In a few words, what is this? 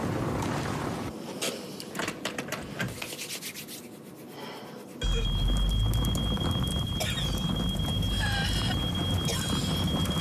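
fire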